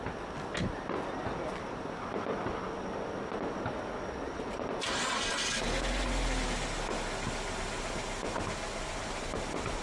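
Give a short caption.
Fireworks exploding.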